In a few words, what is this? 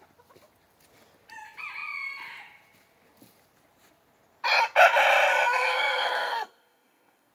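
rooster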